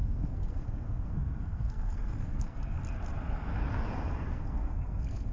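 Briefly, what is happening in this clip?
Steady low wind rumble buffeting the microphone of a camera moving along a road.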